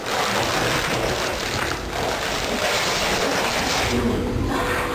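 Wrapping paper and tissue rustling and crinkling as a gift is unwrapped, in two stretches with a short lull near the end.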